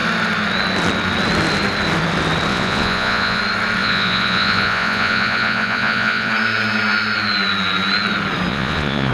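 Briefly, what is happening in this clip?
SK450KK2 quadcopter's brushless motors and propellers whining steadily as it flies, the pitch wavering up and down with throttle, heard close from a camera mounted under the frame.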